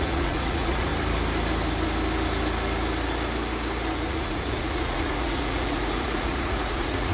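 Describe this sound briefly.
Wood-Mizer LT35 portable band sawmill running under power.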